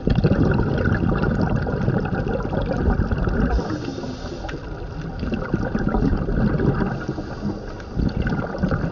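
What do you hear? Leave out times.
Underwater recording of scuba diving: a steady low rumbling water noise with gurgling exhaust bubbles from a diver's regulator.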